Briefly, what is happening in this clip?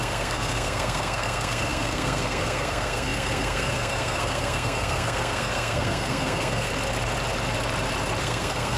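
Engine-driven corn harvest machinery running steadily at constant speed, with a steady high whine over the engine.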